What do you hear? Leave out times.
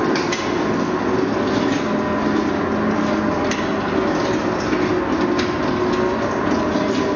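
Workshop machinery running with a steady hum and a few scattered metallic knocks.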